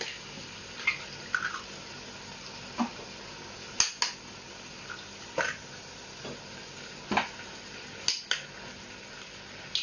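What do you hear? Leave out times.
Eggs being cracked against the rim of a non-stick pan, one after another.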